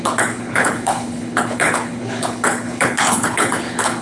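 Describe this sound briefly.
Table tennis rally.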